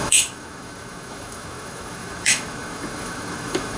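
Two sharp plastic clicks about two seconds apart, with a fainter click near the end, as the left and right halves of a plastic scale-model engine block are pressed together.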